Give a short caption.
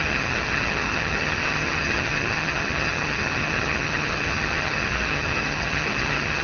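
Trout stream rushing over rocks in riffles and small rapids: a steady, unbroken wash of water.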